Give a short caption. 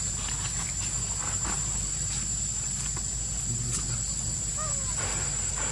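Outdoor ambience: a steady high insect drone over a low rumble.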